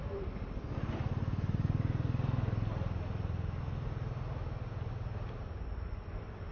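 Low engine hum of a passing vehicle, swelling about half a second in and fading away over the next few seconds.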